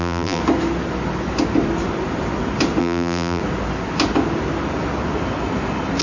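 Push buttons on a traffic signal controller's front panel clicking as they are pressed: about seven short, sharp clicks at uneven intervals, two of them close together near the end, over a steady low hum.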